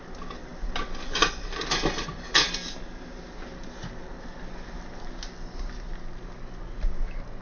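Kitchen utensils and containers clinking and knocking, a handful of sharp knocks spread out, over the steady sizzle of blueberries simmering in a saucepan.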